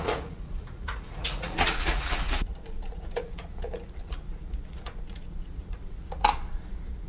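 Clicks and light metal rattles from handling flexible metal electrical conduit and its squeeze connector, with a scraping rustle about one and a half seconds in, over a steady low hum.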